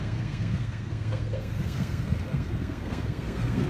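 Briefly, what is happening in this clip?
Freight train wagons rolling past at close range: a steady, loud rumble with the wheels clacking over the rail joints.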